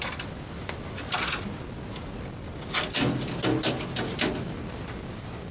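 Short bursts of scratching and scrabbling inside a galvanized sheet-metal flue pipe, typical of a trapped bird moving around in it. The loudest cluster comes about three seconds in, with a few more just after.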